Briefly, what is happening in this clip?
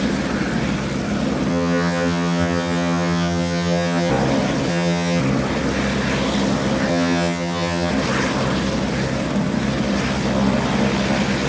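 A medevac helicopter running on the ground ahead of lift-off. Its turbine and main rotor give a steady, loud drone, with the rapid even beat of the rotor blades underneath.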